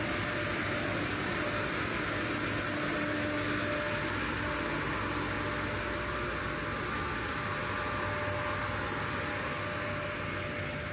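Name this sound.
engine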